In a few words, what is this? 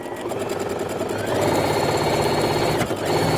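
sewing machine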